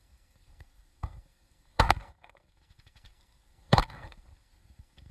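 Sharp knocks from jigging a spinning rod from a kayak as it is snapped upward: a faint one about a second in, then two loud ones about two seconds apart.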